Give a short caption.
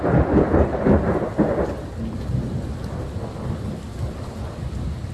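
Thunder.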